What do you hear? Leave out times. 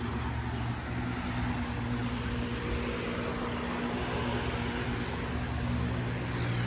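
Electric stall fan running steadily: a constant motor hum under an even rush of moving air.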